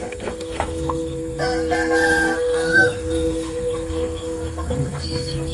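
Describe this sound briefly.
Chickens clucking in a farmyard.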